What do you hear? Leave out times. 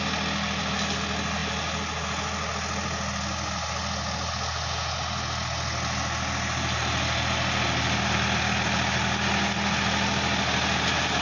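Sonalika DI-50 tractor's diesel engine running steadily under load while pulling a rotary tiller through the soil, the tiller's blades adding a continuous churning noise.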